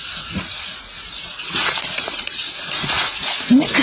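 Puppies stirring in a straw bed: faint rustling of straw with soft, small puppy sounds, and a short louder sound near the end.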